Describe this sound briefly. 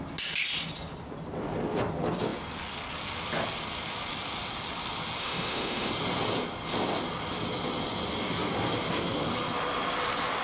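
A few sharp metallic clinks.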